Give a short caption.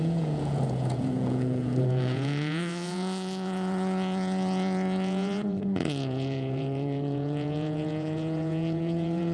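Rally car engines at full throttle on a loose gravel stage, the pitch climbing through each gear and dropping sharply at every shift or lift, over and over as the cars power through corners. A hiss of tyres and thrown gravel runs under the engine note.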